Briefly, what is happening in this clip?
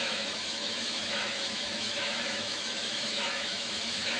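Steam locomotive Reno's 4-4-0 engine heard from inside the cab while running: a loud, steady hiss and rumble of steam and fire.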